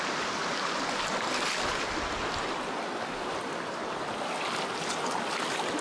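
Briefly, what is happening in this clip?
A shallow, rocky stream flowing steadily close by, an even rush of water, with a few brief sharp sounds over it.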